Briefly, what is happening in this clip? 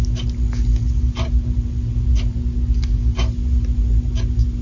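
Scattered small plastic clicks and taps as an Advanced Bionics Neptune cochlear-implant sound processor, its AAA battery, controller and cable are handled and fitted together.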